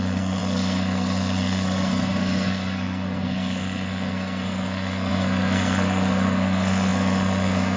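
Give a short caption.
John Deere 4630 tractor's turbocharged six-cylinder diesel running steadily under load while pulling a 12-row corn planter, growing louder as the tractor approaches.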